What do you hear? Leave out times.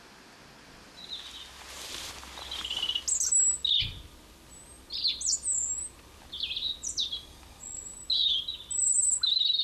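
Small songbirds calling: an irregular series of short, high chirps and call notes, some in quick clusters.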